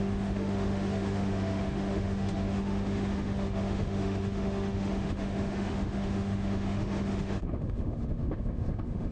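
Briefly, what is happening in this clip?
Boat motor running steadily at a constant pitch, with wind and water rushing past.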